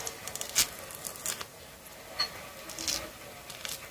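A small orange being peeled by hand: faint scattered tearing and crackling snaps of the peel coming away, the sharpest about a second in.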